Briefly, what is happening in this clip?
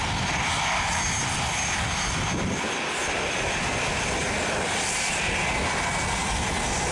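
Aircraft engines running loudly and steadily.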